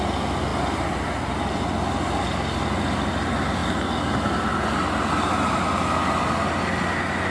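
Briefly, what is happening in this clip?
Highway traffic.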